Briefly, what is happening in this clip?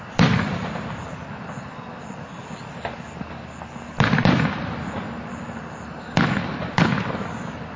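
Aerial fireworks shells bursting: about eighteen sharp booms, each dying away in an echo.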